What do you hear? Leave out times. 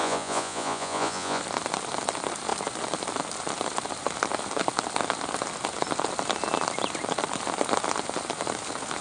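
Steady rainfall, an even hiss made up of countless small, sharp drop hits.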